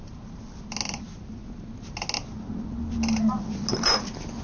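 Small handling noises while a microscope slide is prepared with leaf pieces: a few brief rustles and light clicks, then one sharp click about three and a half seconds in, the loudest sound.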